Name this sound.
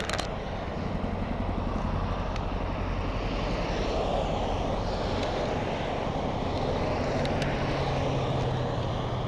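helicopter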